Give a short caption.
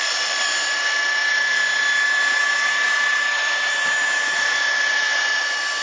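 Electric rotary polisher (buffer) running steadily with a high, even whine, its spinning pad buffing car paint and trim.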